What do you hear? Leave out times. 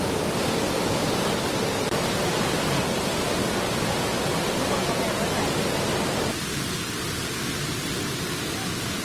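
Steady rush of water spilling over small cascades into a pool.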